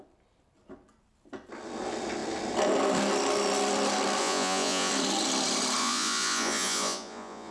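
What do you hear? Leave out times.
A few light clunks of the steel motorcycle carrier being set in the drill press vise.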